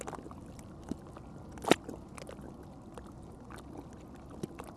La Grande-Paroisse, France - River sound
The river Seine makes small waves in a hole on the river bank.